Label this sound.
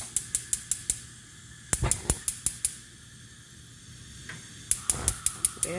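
stove igniter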